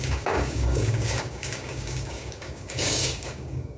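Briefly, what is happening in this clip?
Thin paper sheets rustling and crinkling as handfuls are picked up and leafed through, in short bursts, with sniffling breaths in between.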